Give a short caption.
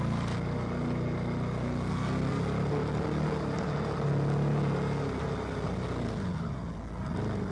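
Honda CB400 motorcycle engine running at low speed, its pitch rising and falling repeatedly as the throttle is opened and closed.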